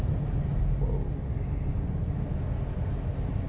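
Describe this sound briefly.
Steady low road and engine drone heard inside the cabin of a vehicle driving along a snow-covered road.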